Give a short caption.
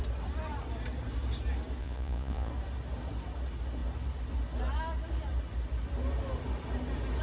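Steady low rumble of an Indian Railways sleeper coach in motion, heard from inside the carriage.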